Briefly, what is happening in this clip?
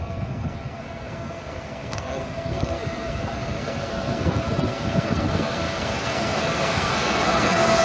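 Electric-hauled RegioJet passenger train running through the station without stopping.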